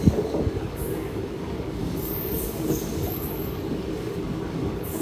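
Passenger train running along the line, heard from aboard: a steady rumble of the wheels on the rails, with a single sharp knock just after the start.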